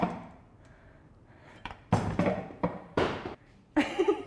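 A frosted cake on a glass cake stand dropped onto a wooden floor: a crash at the start, then a run of sharp knocks and clinks of glass about two seconds in, and another hit near the end.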